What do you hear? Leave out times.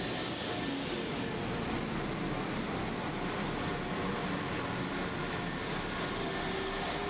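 Class 172 Turbostar diesel multiple unit rolling in along the platform and drawing to a stand, its diesel engines running with a steady hum of several tones.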